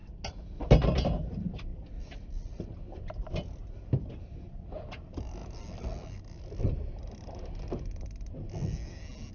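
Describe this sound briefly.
Conventional fishing reel being cranked under heavy load against a hooked leerfish, its gears whirring and clicking steadily.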